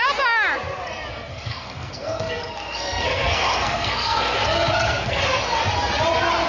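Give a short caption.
Basketball game sounds in a large gym: the ball bouncing on the hardwood court under a steady murmur of crowd and bench voices.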